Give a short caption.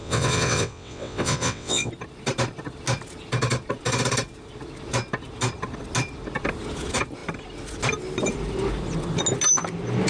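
Hammer tapping on a steel workpiece in irregular runs of strikes, each with a short metallic ring.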